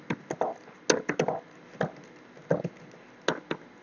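Computer keyboard typing: about a dozen light key clicks at an uneven pace, some in quick clusters of two or three.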